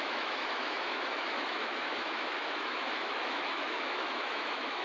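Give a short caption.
Heavy typhoon rain pouring down steadily: an even, unbroken hiss with no letup.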